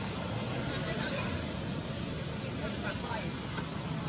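Outdoor background: a steady low rumble with faint distant voices, and two short high chirps in the first two seconds.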